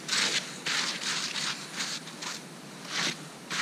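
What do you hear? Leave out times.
Gloved hands scraping and scooping snow off a buried stone fire ring.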